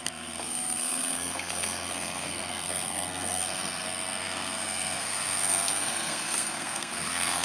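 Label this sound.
tractor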